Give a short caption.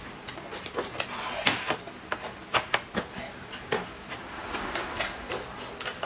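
Close-up eating sounds: noodles being slurped and chewed, a quick patter of wet mouth clicks with louder slurps now and then, and a spoon and chopsticks tapping on a glass cup and porcelain bowls.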